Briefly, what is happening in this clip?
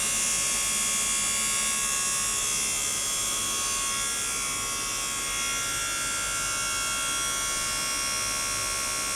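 Ultrasonic water-flow system running: a steady electric hum made of many high-pitched tones, with a faint noisy floor beneath.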